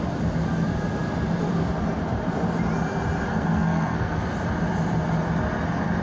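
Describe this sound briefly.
Steady drone of a moving car heard from inside the cabin: engine hum and road noise with no sudden events.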